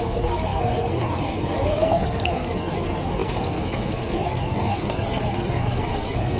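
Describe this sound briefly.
House finch nestlings begging while a parent feeds them.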